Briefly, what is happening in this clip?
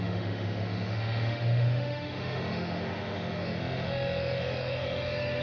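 Excavator-mounted vibratory pile hammer driving a steel sheet pile.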